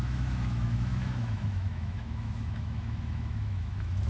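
Off-road 4x4's engine running at low revs with a steady, deep drone. It eases off slightly in the middle and picks up again near the end.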